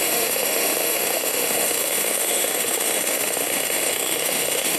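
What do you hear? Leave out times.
Electric mixer running steadily, whipping egg whites.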